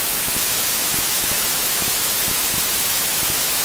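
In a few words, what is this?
static noise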